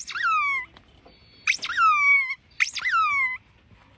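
A squeaky rubber ball being chewed by a German Shepherd: three squeaks about a second apart, each a sharp squeak that slides down into a falling squeal.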